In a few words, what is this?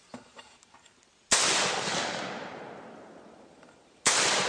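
shotgun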